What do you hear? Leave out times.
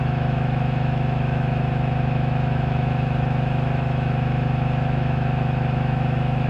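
An engine running steadily at an even speed.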